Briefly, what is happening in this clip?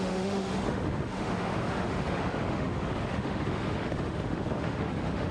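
DJI Phantom 2 quadcopter's motors and propellers running steadily, heard from the camera mounted on the drone, with wind buffeting the microphone. The motor pitch wavers and several times steadies into a clearer hum as the motors adjust speed.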